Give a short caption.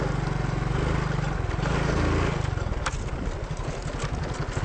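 An engine running steadily, its low hum unbroken throughout, with a hiss of wind or road noise over it.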